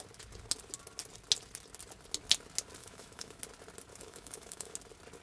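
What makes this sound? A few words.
water drips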